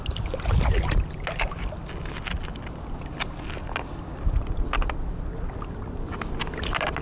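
River water sloshing and splashing close by, with scattered small knocks and a low wind rumble on the microphone; the loudest knock comes near the end.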